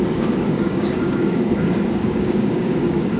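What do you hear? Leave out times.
Jet airliner cabin noise while the plane rolls on the runway: a steady low rumble of the engines and the wheels on the ground, heard from inside the cabin.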